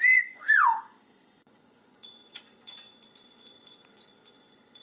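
African grey parrot gives two short whistles, the second sliding down in pitch. Then a small metal cage bell is struck over and over, ringing about three times a second.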